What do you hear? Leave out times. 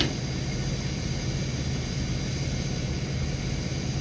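Bucket truck engine running steadily with a constant low hum.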